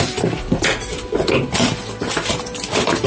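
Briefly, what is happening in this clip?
A knife slitting the plastic packing tape on a cardboard parcel.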